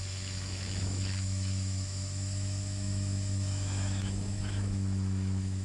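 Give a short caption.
Radio-controlled helicopter's motor and rotor running steadily in flight, picked up by the camera mounted on the helicopter, with a steady whine over a deep hum. A few brief rushes of noise rise over it.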